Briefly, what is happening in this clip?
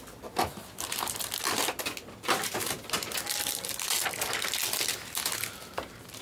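Plastic wrappers of trading card packs being torn open and crinkled.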